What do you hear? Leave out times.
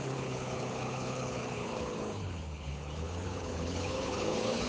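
4x4 engines running under load during a winch recovery of a vehicle stuck in sand, the engine note rising and falling slowly.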